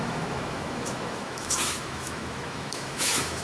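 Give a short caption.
Handling noise as a press-fitted Delrin bushing is worked up out of the rotary table body: three brief scuffs.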